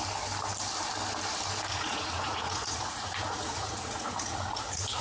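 Mawa-stuffed chandrakala pastries deep-frying in hot oil in a kadhai: a steady sizzle with scattered small crackles and pops, swelling louder near the end as more pastries go into the oil.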